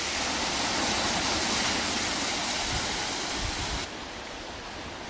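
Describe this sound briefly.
Surf breaking and washing over a boulder shore.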